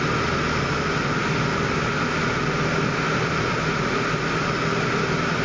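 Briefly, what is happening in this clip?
Van's RV-6's single piston engine and propeller in cruise flight, a steady even drone heard from inside the cockpit.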